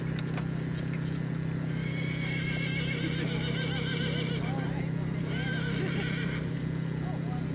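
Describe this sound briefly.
A pair of Lipizzaner carriage horses being driven through a course.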